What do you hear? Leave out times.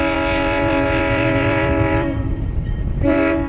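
Wisconsin & Southern diesel locomotive sounding its air horn.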